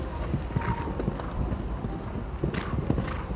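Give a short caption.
Hoofbeats of a horse cantering over sand footing.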